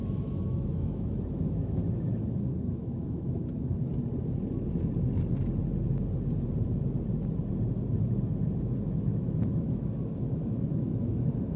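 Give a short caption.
Steady low rumble of a car driving on a town street, engine and tyre noise heard from inside the cabin.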